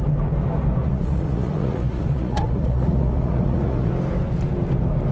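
Mitsubishi Lancer Evolution VI TME's turbocharged 2.0 L 4G63 inline-four and road noise heard from inside the cabin while it is driven hard on a timed lap: a steady low drone, with a single click about two and a half seconds in.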